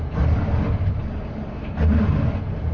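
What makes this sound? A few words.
robot arm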